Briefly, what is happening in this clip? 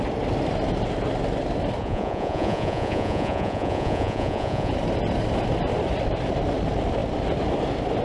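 9 hp racing kart engine running hard under load on track, heard from the kart itself as a loud, steady drone.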